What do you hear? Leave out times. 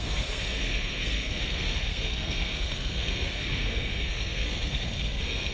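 Steady wind rush buffeting a helmet-mounted GoPro's microphone on a motorcycle ridden at road speed, with a low rumble underneath.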